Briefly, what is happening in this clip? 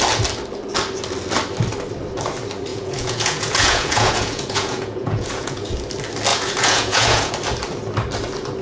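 Hands handling trading-card boxes, card stacks and foil wrapper packs: irregular clicks, taps and crinkles of cardboard and foil, over a faint steady hum.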